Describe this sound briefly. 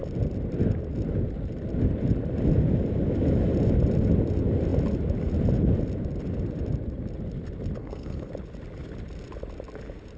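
Mountainboard riding on grass.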